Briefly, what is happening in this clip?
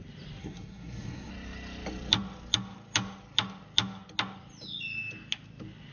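Hand hammer striking the steel teeth and pins of an excavator bucket.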